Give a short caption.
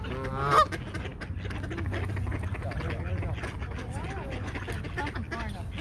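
Canada goose honking.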